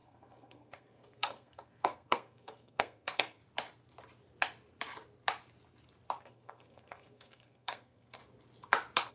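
A spoon clicking and tapping against the sides of a clear cup as a thick mixture is stirred and mashed, in sharp irregular taps about two or three a second.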